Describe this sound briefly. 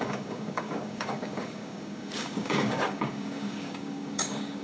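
Aluminum flat bar and metric bolts clinking and tapping as they are handled and fitted into the bar's drilled holes.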